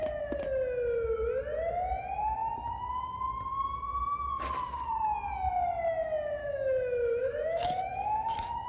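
Police siren in a slow wail, its pitch sliding down and up with each sweep taking about three seconds. A short crinkle of a chip bag comes about halfway through, and a few brief crunches follow near the end.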